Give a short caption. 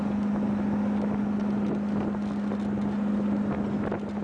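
Wind buffeting the microphone over a steady low-pitched hum.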